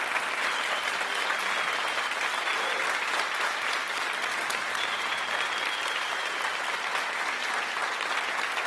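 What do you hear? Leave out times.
Audience applauding steadily, with a few brief high tones riding over the clapping.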